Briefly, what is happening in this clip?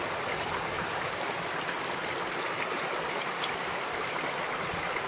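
Shallow stream running steadily, with a few faint ticks of a chopper blade against a bamboo shoot as it is peeled.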